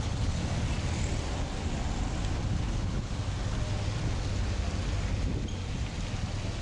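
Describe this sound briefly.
Road traffic heard from a moving motorcycle on a wet road: a steady low rumble of engine, tyre and wind noise.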